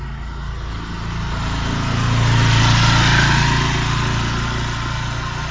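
A motor vehicle passing by, its engine and road noise swelling to a peak about three seconds in and then fading, over a steady low engine hum.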